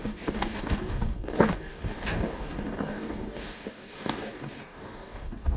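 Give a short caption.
Mountain bike rolling over rough singletrack: irregular clicks, knocks and rattles from the bike.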